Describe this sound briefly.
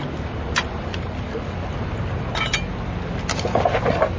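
Stones and wet gravel clattering and knocking as a gold panner pries up streambed gravel with a metal bar and scoops it by hand into a gold pan, with many separate sharp knocks.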